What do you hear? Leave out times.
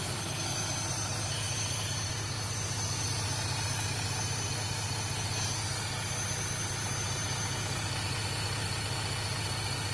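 Navistar A26 inline-six diesel engine of an International LT truck idling with a steady low drone.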